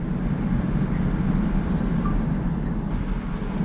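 Steady cabin noise inside a parked truck: an even low rumble with a hiss over it.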